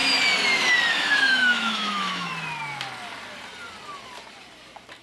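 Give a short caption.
Shark upright vacuum cleaner running through its hose and wand over bedding.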